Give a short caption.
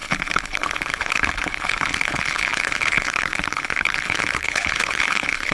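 Waterfall water pouring onto and around the camera at close range: a steady rush of falling water with a dense, irregular crackle of drops spattering on the lens housing.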